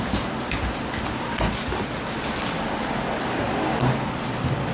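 Homemade clear glue slime being handled and moved from a plate onto a table: four short sharp knocks and clicks, the loudest about one and a half seconds in and another about four seconds in, over a steady hiss.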